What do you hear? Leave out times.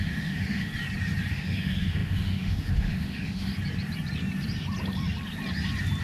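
Wind rumbling on the microphone over an open marsh.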